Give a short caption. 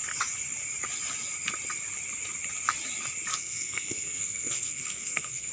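Crickets chirring steadily, a continuous high-pitched two-tone drone, with faint scattered clicks and knocks.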